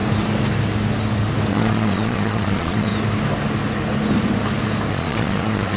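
Engines of the Ōsumi-class transport ship Shimokita running underway with a steady low hum, heard across the water. A few short, faint high chirps come and go over it.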